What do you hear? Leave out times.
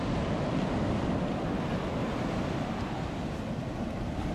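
Ocean surf washing onto a beach, with wind buffeting the microphone as a steady low rumble.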